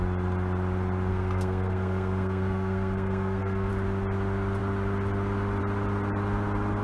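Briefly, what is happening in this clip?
Mazda Roadster's four-cylinder engine heard through its exhaust, running steadily at low revs under light throttle.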